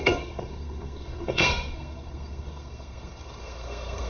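Glass pot lid with a steel rim knocking against a cooking pot: a light clink just after the start, then about a second and a half in a single sharp clack with a short ring.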